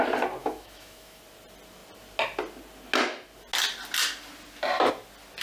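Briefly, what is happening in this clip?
Metal kitchenware being put away in a wooden drawer: bowls, lids and utensils set down with scattered clinks, knocks and clatter, between a few stretches of softer rustling and sliding.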